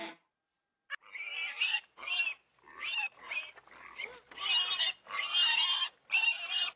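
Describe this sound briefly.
A series of sharp, clipped Canada goose honks, with a noisy chattering passage before them.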